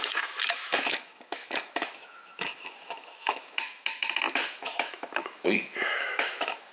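Small sharp clicks and metallic ticks of bonsai wire being handled and bent around the branches of a potted trident maple bonsai, a quick irregular run of them that stops about four and a half seconds in.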